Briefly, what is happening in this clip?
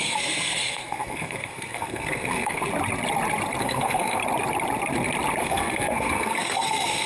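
Scuba diver breathing through a regulator underwater: a short hiss on each inhale.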